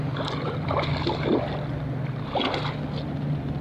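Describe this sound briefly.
Choppy water sloshing and slapping against a small boat, with scattered sharp knocks and scrapes over a low steady hum.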